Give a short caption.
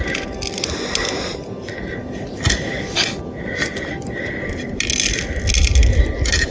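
Dirt and stones scraped and rattled while a metal-detector target is being dug out, with scattered sharp clicks and short steady tones coming and going from the gold detector.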